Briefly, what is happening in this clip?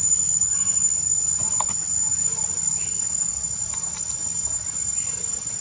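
A steady, high-pitched insect drone that holds one even pitch without a break, over a low rumble.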